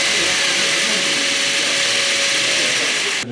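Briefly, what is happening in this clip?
Mirka Ceros electric random orbital sander running against wood, with a steady motor whine over a loud sanding hiss.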